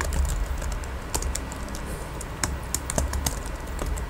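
Computer keyboard typing: faint, irregularly spaced key clicks as a word is typed, over a low steady hum.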